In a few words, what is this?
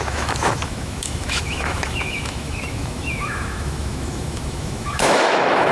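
rifle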